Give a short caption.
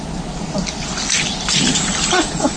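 Water splashing and sloshing as a hooked tench thrashes at the surface and is scooped into a landing net.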